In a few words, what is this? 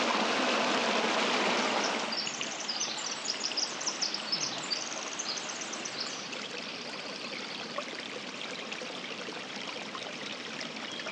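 stream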